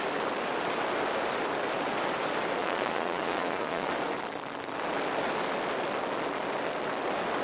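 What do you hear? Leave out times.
Wind rushing past a camera mounted on a flying RC plane.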